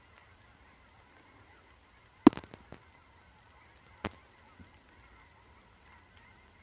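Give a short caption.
A flock of geese in flight honking faintly in the distance. Two sharp taps stand out.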